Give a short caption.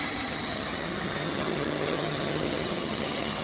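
Four-engined Boeing E-4B (747-200) jet on final approach passing low overhead, its turbofans running loud.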